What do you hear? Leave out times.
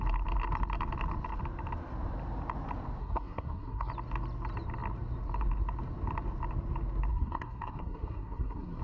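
Wind rumbling on a moving camera's microphone, with a busy, irregular clicking and rattling over it.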